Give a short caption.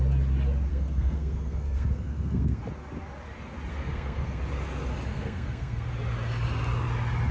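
Big diesel truck engine idling: a steady low drone.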